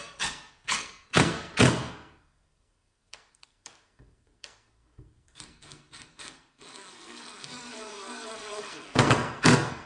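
DeWalt cordless driver driving screws through a wooden mantel cleat into the wall: the motor whines up as each screw runs in, then gives a run of short sharp bursts as the screw is snugged tight. This happens twice, with small handling clicks between.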